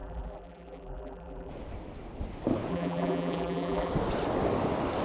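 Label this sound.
waves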